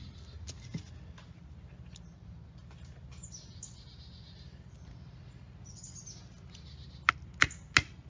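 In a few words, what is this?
strikes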